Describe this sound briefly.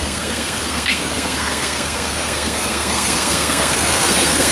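Sea waves washing onto a pebble beach.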